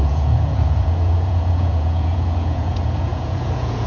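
A low, steady mechanical rumble, with two faint ticks: one shortly after the start and one about three seconds in.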